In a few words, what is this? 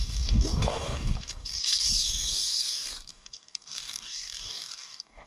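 fly reel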